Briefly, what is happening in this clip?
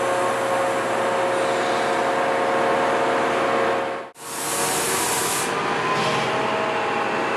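Class 68 diesel-electric locomotive's Caterpillar V16 engine running at a standstill: a steady hum with several held tones.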